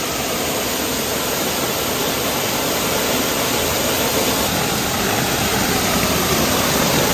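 Waterfall close up: a steady, loud rush of falling water spread evenly across all pitches, cutting in and cutting off abruptly.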